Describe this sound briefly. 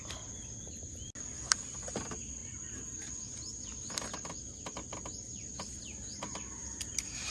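Insects buzzing in one steady, high-pitched drone over a low rumble of open-air background noise.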